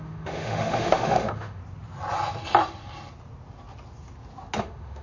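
White plastic hydroponic grow tubes rubbing and scraping as they are handled and lifted, with a sharp knock about two and a half seconds in and a short click near the end.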